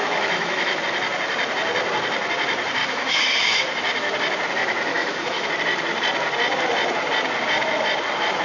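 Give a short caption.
Model steam locomotive's onboard sound running: steady steam chuffing and hiss over the background noise of a busy hall.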